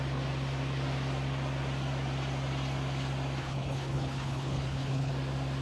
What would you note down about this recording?
workers cleaning a monument with water pressure cleaner